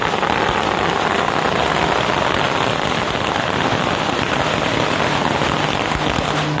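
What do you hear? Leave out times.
A long string of firecrackers going off in a dense, continuous crackle.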